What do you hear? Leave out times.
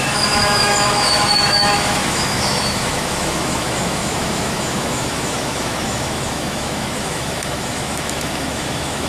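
Street ambience: a steady low engine and traffic hum with birds chirping.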